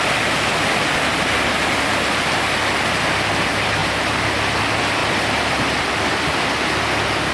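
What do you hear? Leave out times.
Brown, rain-swollen stream rushing over rapids.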